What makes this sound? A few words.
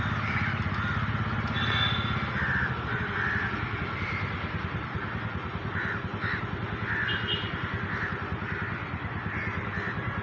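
motorcycle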